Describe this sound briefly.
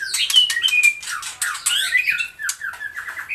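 White-rumped shama singing a long, varied run of rapid whistles and chattering calls.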